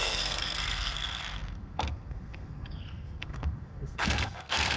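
Impact wrench loosening a pickup's wheel lug nuts in bursts: one of about two seconds at the start, then after a pause a short burst and a longer one near the end.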